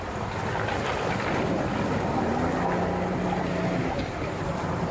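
60 hp outboard motor running in gear, pushing the bass boat up onto its trailer, with water churning at the stern.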